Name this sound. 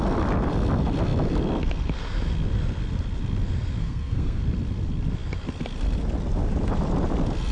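wind noise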